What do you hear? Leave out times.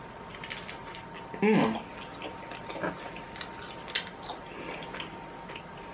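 A person chewing a mouthful of pizza.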